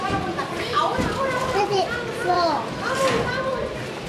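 Background chatter of many children's voices, talking and calling out over one another, with no single voice standing out.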